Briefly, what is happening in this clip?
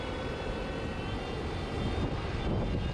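McCormick X7.624 tractor's 6.7-litre six-cylinder diesel engine idling steadily at close range, with a steady high whine over the engine rumble.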